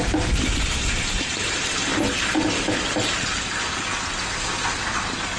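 Kerosene poured from a plastic container's spout into the fuel tank of a kerosene space heater: liquid running steadily, with a few glugs near the start and a quick series of four glugs a couple of seconds in.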